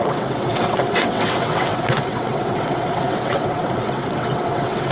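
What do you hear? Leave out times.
Small open fishing boat on the sea: a steady background with water against the hull and a few sharp knocks.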